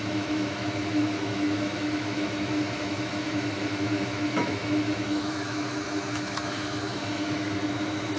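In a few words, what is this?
fume extractor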